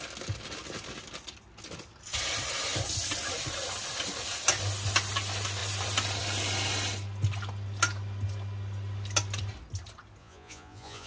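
A kitchen tap runs hard into a stainless steel bowl of young tamarind shoots for about five seconds, with a steady low hum under it near the end. Before and after, hands rustle a plastic bag and swish and scoop the leaves in the water with small splashes and clicks.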